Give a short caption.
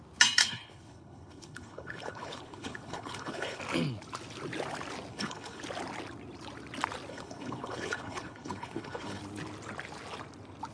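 Irregular paddle strokes with water swishing, dripping and gurgling as an inflatable rubber boat is moved across calm water.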